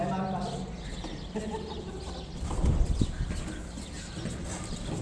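Men's voices talking, with a low thud about three seconds in as a cardboard air-conditioner carton is shifted on the truck bed.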